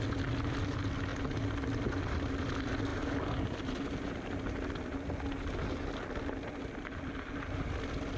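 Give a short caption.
Commencal Meta Trail 29 mountain bike rolling down a rocky alpine trail: tyres rattling over rock, with wind rumbling on the microphone and a steady hum underneath.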